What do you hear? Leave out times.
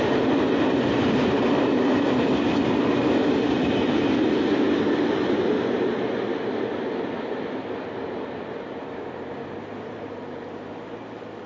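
Freight train of loaded timber (log) wagons rolling past, wheels running on the rails.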